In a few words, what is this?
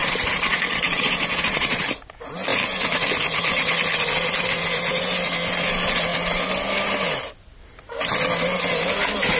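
toy motor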